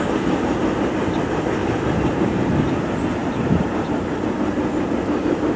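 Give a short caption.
Double-stack intermodal freight cars rolling past close by, their wheels rumbling along the rails.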